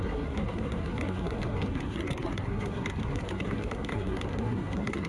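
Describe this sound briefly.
Steady loud rush of wind and rain on the microphone of a motorcycle riding at speed in a downpour, with the engine's even hum underneath.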